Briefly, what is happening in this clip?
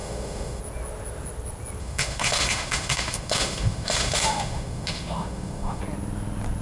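Paintball markers firing.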